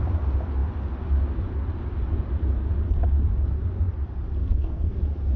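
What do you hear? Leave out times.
Wind buffeting the microphone of an action camera on a moving bicycle: a loud, steady low rumble.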